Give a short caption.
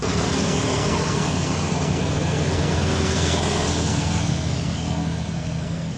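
A motor vehicle's engine running as it passes on the road.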